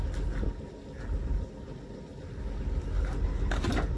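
Wind buffeting the microphone as a low rumble that eases for a moment, with a sharp knock near the end.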